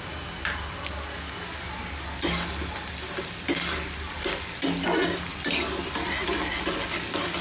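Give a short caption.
Tempering of dals, chillies and mustard seeds frying in hot oil in a kadai with a steady sizzle.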